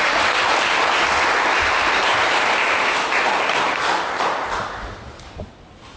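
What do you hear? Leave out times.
Audience applauding.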